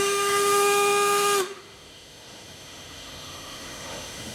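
Steam whistle of ČSD 464.202, a steam locomotive, blown in one loud steady blast of about a second and a half that cuts off abruptly. A faint trace of the whistle tone and a low hiss of steam follow.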